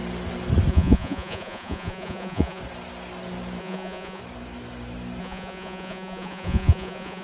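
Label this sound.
fan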